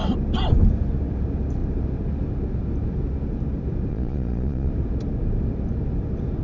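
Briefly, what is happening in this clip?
Steady low rumble of a car's tyres and engine at motorway speed, heard from inside the cabin.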